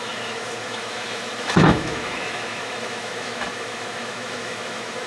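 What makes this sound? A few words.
metal part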